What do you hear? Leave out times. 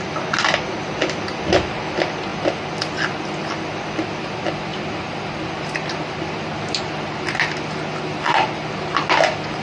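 Slate pencils clicking and clattering against one another as a handful of them is handled.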